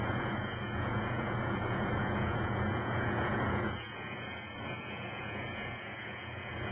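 Plasma arc of a Techno HPLC CNC plasma cutting table hissing with a low hum as it cuts metal plate. It starts loud just after the beginning, rising to its loudest, then drops suddenly about three and a half seconds in to a quieter steady hiss as the cut carries on.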